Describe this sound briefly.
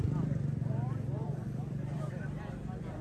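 A motor running steadily with a low, even hum, under people's talk.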